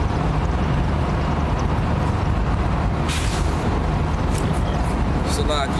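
Low, steady rumble of street traffic, with a short hiss of air brakes about three seconds in.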